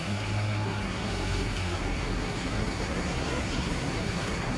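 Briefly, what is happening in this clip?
Steady low engine rumble with faint rattles and clicks.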